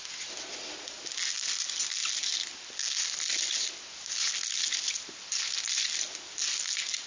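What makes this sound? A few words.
rubbing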